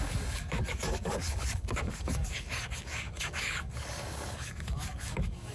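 Soft detailing brush scrubbing a foam-covered car grille and bumper: bristles rubbing in short, irregular strokes, with a sharper stroke about two seconds in and another near the end.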